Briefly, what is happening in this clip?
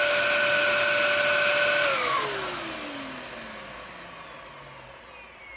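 Dyson DC07 upright vacuum cleaner running steadily on carpet with a high motor whine and airflow hiss, sucking up debris into its bin.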